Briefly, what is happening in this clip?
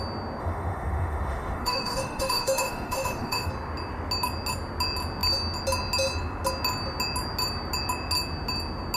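Cowbell on a grazing cow clanking irregularly as the animal moves.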